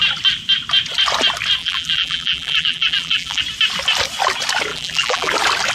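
Shallow muddy paddy water sloshing and splashing as hands grope inside a bamboo plunge-basket fish trap, in quick repeated strokes about four a second that grow busier and more irregular in the second half.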